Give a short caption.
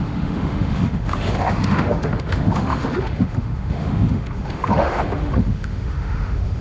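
Kayak paddle strokes, the blade swishing and splashing in the water several times at uneven intervals, over a steady low rumble of wind on the microphone.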